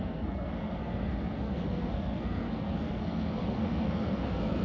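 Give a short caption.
Freight train approaching, a steady low rumble that grows slowly louder.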